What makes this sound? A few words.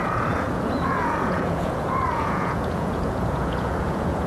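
crow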